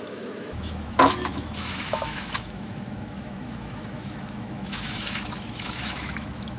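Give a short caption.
Water sloshing and trickling in a metal basin as raw chicken feet are washed by hand and lifted out into a strainer.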